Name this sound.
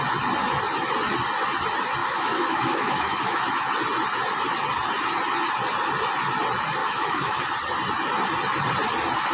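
background noise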